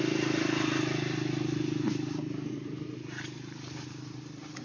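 A vehicle engine running with a steady hum, loudest in the first couple of seconds and then slowly fading.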